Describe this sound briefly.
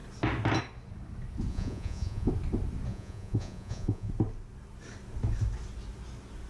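Metal kitchenware clattering: a run of irregular clinks and knocks.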